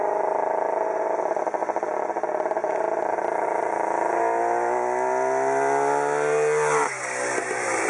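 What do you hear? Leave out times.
1929 Scott Power Plus two-stroke twin motorcycle accelerating toward the listener, its pitch climbing.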